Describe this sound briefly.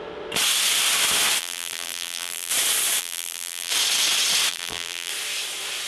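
Hitbox HBC45 plasma cutter cutting 5 mm aluminium.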